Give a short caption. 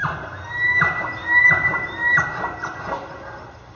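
Elk calling.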